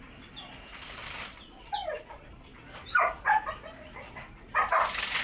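Small long-haired dogs barking and yelping in short, sharp calls, several times, louder near the middle and end. Near the end the last yelps come with a rush of hissing noise.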